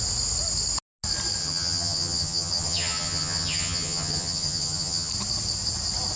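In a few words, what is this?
insects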